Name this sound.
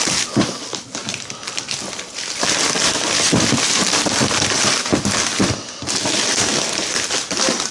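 plastic packaging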